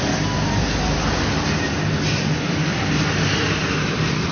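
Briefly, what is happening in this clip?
Street traffic noise.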